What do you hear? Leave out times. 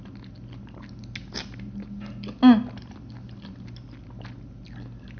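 Close-up mouth sounds of eating soft, creamy fettuccine noodles.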